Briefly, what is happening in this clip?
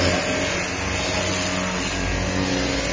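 Pressure washer running with a steady motor hum, its jet of water hissing against the car's body panels.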